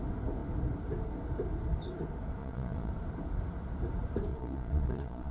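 A train running along the line: a steady low rumble.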